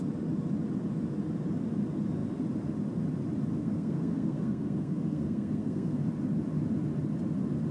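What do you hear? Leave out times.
Jet airliner cabin noise on final approach with the flaps extended: a steady low rumble of engines and airflow, with a faint steady hum above it.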